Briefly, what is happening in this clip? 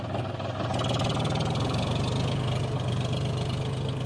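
John Deere tractor's diesel engine running steadily.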